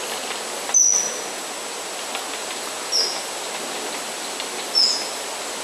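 Great spotted woodpecker giving three short, high calls about two seconds apart, the first the loudest, over a faint steady background hiss.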